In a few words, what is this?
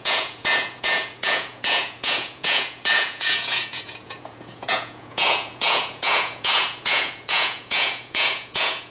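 hammer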